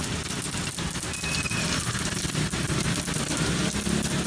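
Hot oil sizzling and crackling with frequent small pops as cireng fry in a stainless deep fryer basket, over a steady low hum.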